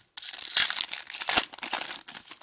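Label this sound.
foil wrapper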